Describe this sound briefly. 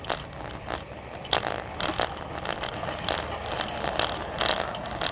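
Bicycle rolling over brick pavers and pavement, with irregular rattles, clicks and knocks from the bike and its camera mount over steady tyre and wind noise.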